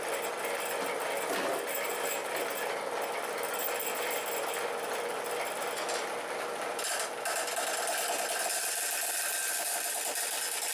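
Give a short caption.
Wood lathe running with a square ash blank spinning.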